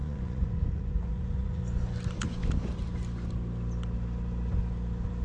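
Sportfishing boat's engine running steadily with a low, even hum, with a few light clicks about two to three seconds in.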